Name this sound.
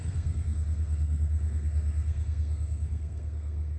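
train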